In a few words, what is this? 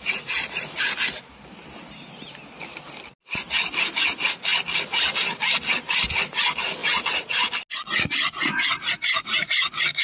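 file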